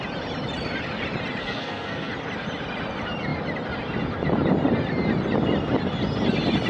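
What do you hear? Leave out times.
Ocean surf washing on a beach.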